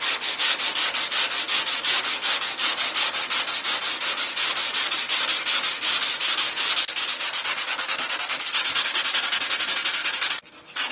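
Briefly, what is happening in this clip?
Hand block sanding of Rage Ultra body filler on a car fender.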